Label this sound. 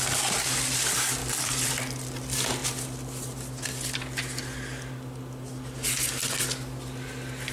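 envelope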